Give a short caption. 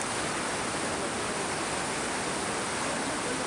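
Loud, steady rush of a river in brown flood, with wind buffeting the microphone.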